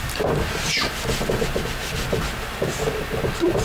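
Dry-erase whiteboard eraser rubbing across the whiteboard, wiping off marker writing in a series of short, faint strokes, with a brief breathy "shoo" about a second in.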